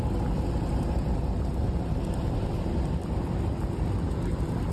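A car moving slowly through a parking lot: a loud, steady low rumble of engine and road noise.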